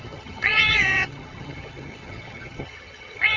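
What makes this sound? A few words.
cat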